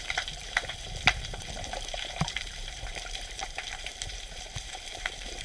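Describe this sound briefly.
Underwater sea ambience picked up by a submerged camera.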